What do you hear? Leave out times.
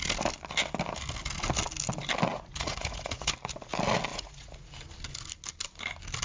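A bar of dry soap being cut with a knife: steady crisp crunching and scraping as pieces crack and crumble off.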